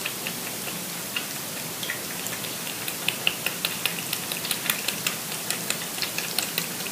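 Two cats lapping water from a small metal bowl: faint, quick, irregular ticks of their tongues, several a second.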